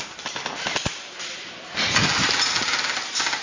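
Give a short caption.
Airsoft rifles firing on full auto.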